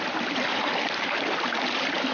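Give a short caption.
A stream running, a steady rush of water with no let-up.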